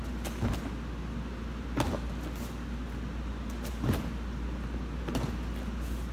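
Four soft thuds of bare feet and hands landing on foam floor mats, the loudest a little after three and a half seconds in, over a steady low hum.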